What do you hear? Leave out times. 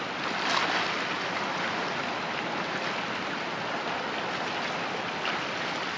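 Steady wash of waves and water with some wind on the microphone.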